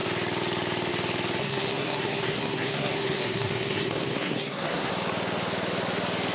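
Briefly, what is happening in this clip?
Water rushing steadily through a sluice from a pump-fed spray bar, over the steady hum of a small petrol-engine water pump.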